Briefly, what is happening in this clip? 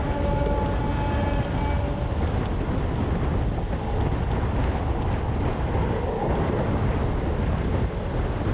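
Train running at speed: a steady loud rumble of wheels on the rails with wind buffeting.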